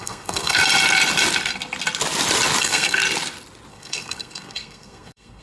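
Crisp dried vegetable and fruit chips poured from a foil-lined bag onto a plate, rattling and clinking for about three seconds, followed by a couple of light clicks.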